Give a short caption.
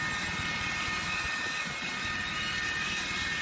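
Aérospatiale SA 341 Gazelle helicopters running, a steady high turbine whine over rotor noise.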